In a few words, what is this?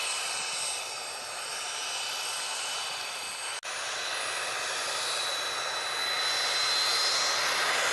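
jet engine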